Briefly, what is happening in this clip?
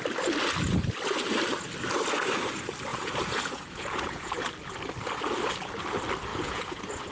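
People wading through shallow muddy flood water, with irregular splashing and sloshing as their legs push through it.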